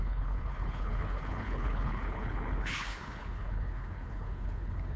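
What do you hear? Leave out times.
Diesel semi-truck engine idling low and steady.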